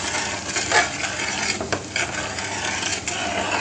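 A metal ladle stirring and scraping the bottom of a metal kadai of thick, bubbling tamarind chutney, a rough continuous scrape with a few sharper scrapes about one and two seconds in. The chutney has cooked down and thickened and is near its finished consistency.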